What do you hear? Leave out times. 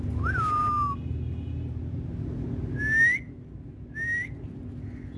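Indian ringneck parakeet giving short whistled calls, some rising and one falling.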